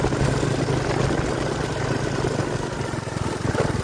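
Small vehicle's engine running steadily as it drives slowly along.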